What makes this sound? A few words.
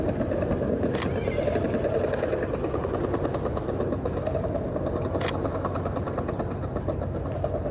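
camera shutter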